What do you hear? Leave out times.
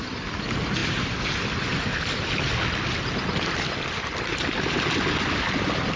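A flock of about 30 mallards coming into the decoys.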